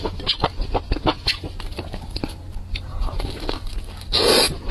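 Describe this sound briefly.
Close-miked eating of a spicy noodle dish.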